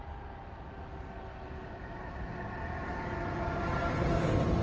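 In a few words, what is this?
train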